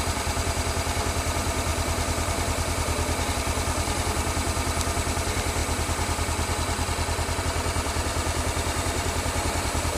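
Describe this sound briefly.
Honda motorcycle engine idling steadily, an even low pulsing that holds unchanged throughout.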